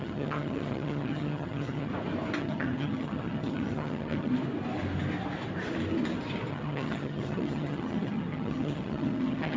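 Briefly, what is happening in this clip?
Crinkling and rustling of bijao leaves as they are folded tightly around portions of plantain dough, heard as scattered short crackles over a steady background hum.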